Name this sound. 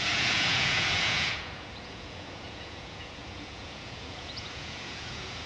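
steam locomotive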